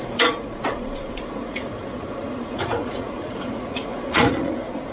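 Scattered light metallic clicks and taps as a hand tool and a metal workpiece are handled and fastened on a CNC router's metal table, with two louder knocks, one near the start and one about four seconds in.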